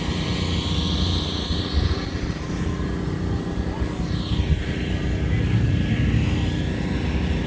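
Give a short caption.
Steady low engine drone, with a higher hiss that swells and fades over it.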